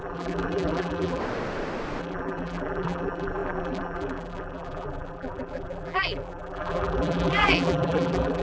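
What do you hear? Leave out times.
Surf washing onto a sandy beach: a steady rush of waves with no break.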